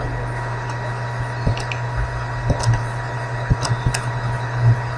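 Steady low electrical hum with a faint higher whine, and several faint, short clicks scattered through it.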